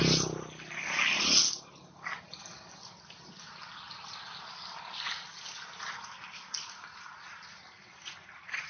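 A vehicle passing on a wet road: tyre hiss with a low engine hum swells and fades out about one and a half seconds in. Faint scattered drips and ticks follow.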